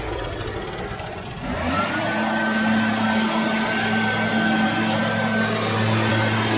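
Small gas engine of lawn-care equipment, speeding up about one and a half seconds in and then running steadily at high throttle.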